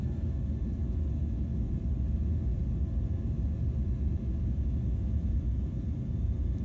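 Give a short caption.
Jet airliner engines running with a steady low rumble.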